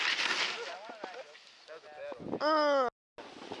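A snowboard scraping through snow for about a second, then a short loud shout from a rider.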